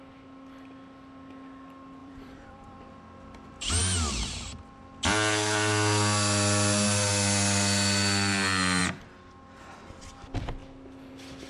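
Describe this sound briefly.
Power drill driving screws into crate lumber.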